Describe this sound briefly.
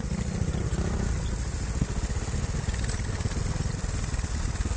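Trials motorcycle engine running on a rough forest trail, its pitch wavering with the throttle.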